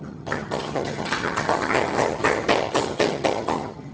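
A few people clapping, starting about half a second in and stopping just before the end.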